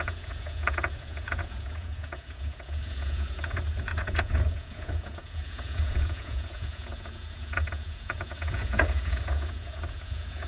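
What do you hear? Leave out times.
Suzuki SJ413 4x4's four-cylinder engine running low and steady as the vehicle crawls over a muddy, rocky trail. Scattered knocks and clatters come from the body, suspension and tyres working over the rough ground.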